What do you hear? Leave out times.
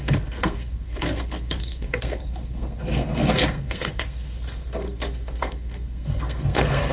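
Hands rubbing, pressing and folding 3M Di-noc vinyl film around the edge of a wooden drawer front: irregular scratchy rubbing and crinkling, with scattered clicks and a few sharper knocks, over a steady low hum.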